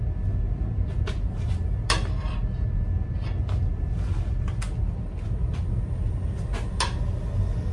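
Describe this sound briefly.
Wood lathe running with a low, steady hum.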